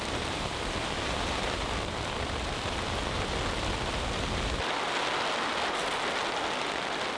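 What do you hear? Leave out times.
Heavy downpour falling steadily on a camping tarp.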